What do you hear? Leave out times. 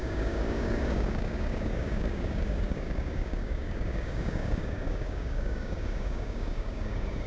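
Kawasaki Versys X300's parallel-twin engine running as the motorcycle is ridden, under a steady low rumble.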